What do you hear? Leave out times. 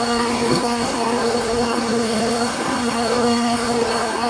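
Nomura NN-32YB2 CNC lathe running and machining a bar.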